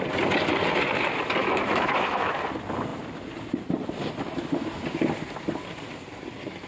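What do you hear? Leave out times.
Wooden-framed chicken tractor being dragged across grass and gravel.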